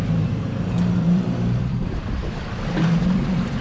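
The fishing boat's motor running unevenly, with wind buffeting the microphone and waves slapping the hull.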